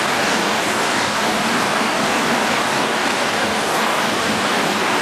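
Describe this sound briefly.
Steady rushing noise of an indoor swimming pool: water moving and splashing, with no distinct individual splashes standing out.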